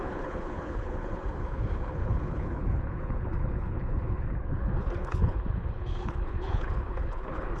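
Steady wind rush and road rumble from riding a Bluetran Lightning 72V electric scooter.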